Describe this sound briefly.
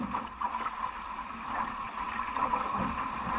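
Steady wind and water noise aboard a small sailing boat on open water, with a few light knocks.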